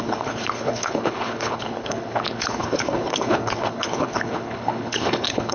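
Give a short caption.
Close-miked wet chewing and mouth clicks of someone eating spicy braised goat head meat, a string of short sharp smacks.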